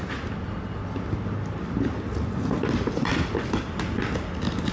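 Black gift-wrapping paper rustling and crinkling as a wrapped box is pulled open. It is quiet at first, then about halfway through comes a run of short, sharp crackles.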